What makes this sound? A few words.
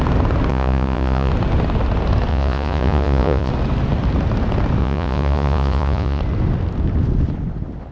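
wind noise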